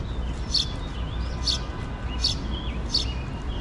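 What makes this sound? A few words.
bird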